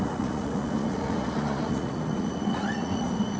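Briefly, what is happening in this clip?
Midland Metro tram (CAF Urbos 3) running away along street track.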